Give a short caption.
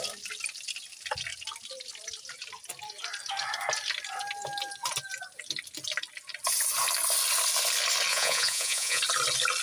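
Fish frying in hot oil in a metal wok.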